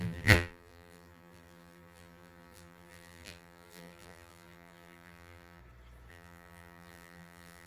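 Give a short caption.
Aquarium air pump humming steadily, with water bubbling and dripping from the airstones and air bar.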